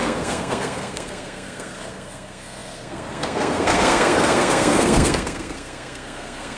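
Subaru Legacy's exhaust at idle, a steady low hum, with a loud rushing noise from exhaust gas blowing over the microphone in two swells: one at the start and a longer, louder one from about three and a half to five and a half seconds in.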